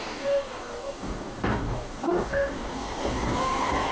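Two sharp clunks in a Tobu 10030 series train car about half a second apart, followed by a low rumble and a faint hum as the train begins to start off.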